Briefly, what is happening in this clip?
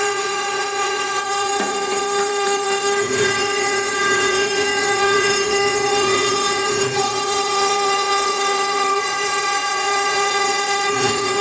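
CNC router spindle running with a steady high whine as a small conical bit engraves a wet stone slab under water coolant.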